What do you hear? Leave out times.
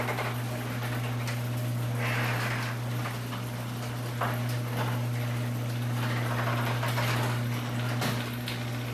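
Chain-drive garage door opener closing a freshly lubricated sectional garage door: a steady motor hum with chain and roller rattle.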